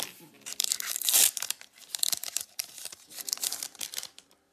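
Foil Pokémon booster pack crinkling and tearing as it is pulled open by hand. The rustling comes in irregular bursts, loudest about a second in and dying down near the end.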